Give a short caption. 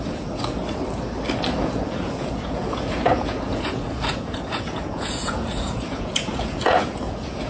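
Close-miked eating sounds: quiet chewing and small mouth clicks, broken by a few sharp crunches.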